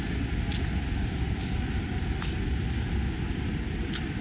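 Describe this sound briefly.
Street ambience dominated by the steady rumble of passing road traffic, with a few short, sharp clicks scattered through it.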